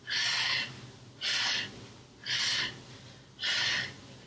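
A woman breathing hard in short, audible breaths during bicycle crunches, about one breath a second, four in a row, in rhythm with her twists.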